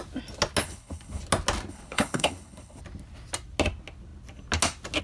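Irregular clicks and rattles of a plastic trailer door latch worked by hand, over and over, without the door opening.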